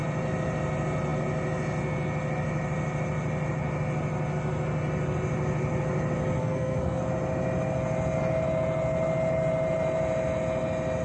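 Inside a Solaris Urbino 12 CNG city bus on the move: its Iveco Cursor 8 natural-gas inline-six engine runs with a steady low hum, driving through a Voith D854.5 automatic gearbox. From about seven seconds in, a whine grows louder and rises slightly in pitch, easing a little near the end.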